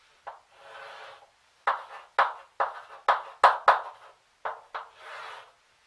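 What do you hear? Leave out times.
Chalk writing and drawing on a blackboard: quick bursts of short scratches and taps as figures are written and lines are ruled, with brief pauses between them.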